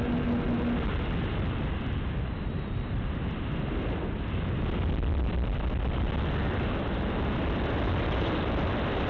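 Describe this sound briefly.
RC model airplane's motor and propeller heard through the onboard camera, a steady hum under heavy wind rush.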